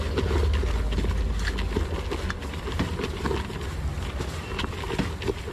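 Puffed rice being stirred and tossed by a plastic-gloved hand in a plastic bowl: a quick, irregular run of crackles and rustles, over a steady low rumble.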